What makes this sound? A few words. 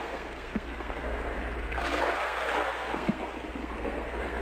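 water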